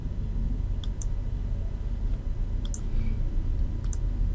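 Computer mouse clicking: three quick pairs of clicks, about a second or two apart, over a low steady hum.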